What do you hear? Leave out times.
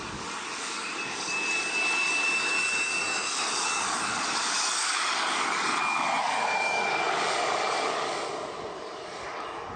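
Skymaster T-45 Goshawk model jet's turbine engine heard from on board.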